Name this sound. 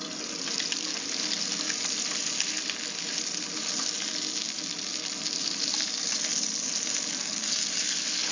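frying food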